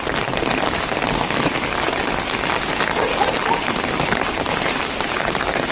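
Steady rain falling on open umbrellas, a dense run of separate drops ticking on the fabric.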